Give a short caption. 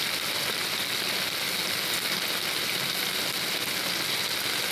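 Eggplant, minced pork and scallions sizzling steadily as they fry in a stainless steel pot, with a few faint clicks.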